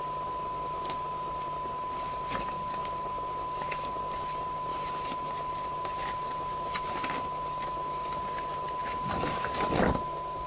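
A steady single-pitch test tone from the bench equipment sounds throughout, under light clicks and rustles of the CB radio being handled while its alignment coils are sought. A sharp knock comes about nine and a half seconds in.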